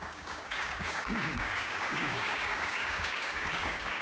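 Audience applauding, swelling over the first second and then continuing steadily.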